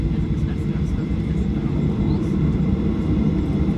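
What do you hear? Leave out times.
Cabin noise of a Boeing 737 airliner taxiing: a steady low rumble and engine hum.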